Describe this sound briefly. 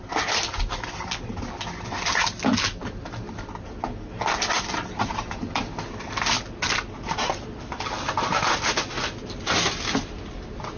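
A sealed box of Panini Black football cards being slit open with a utility knife.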